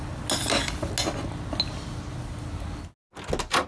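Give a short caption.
Cubes of fried tofu sizzling in oil in a frying pan, with a spatula scraping and clicking against the pan as they are stirred.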